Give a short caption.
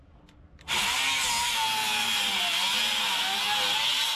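Handheld circular saw cutting a length of timber.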